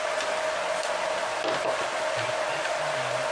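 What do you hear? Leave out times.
Light knocks and clicks of hand work on a small metal model glow engine and a screwdriver on a cutting mat.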